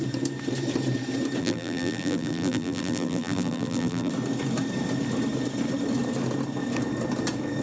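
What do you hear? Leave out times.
Blue-and-white Bayerische Zugspitzbahn electric train passing close by: a loud, steady rumble with a faint high tone and scattered clicks.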